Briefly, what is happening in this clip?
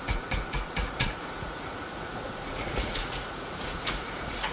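Light taps and clicks of a nonstick frying pan and cooking utensil as an omelette is shaken and rolled.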